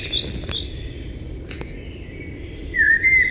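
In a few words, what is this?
bird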